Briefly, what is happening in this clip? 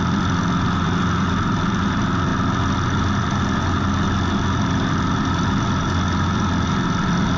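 Savage Outback light aircraft's engine and propeller running steadily at takeoff power as the plane lifts off and climbs out.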